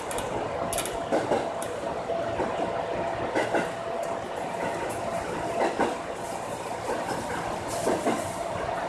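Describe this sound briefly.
JR 205-series electric commuter train running, heard from inside the cab.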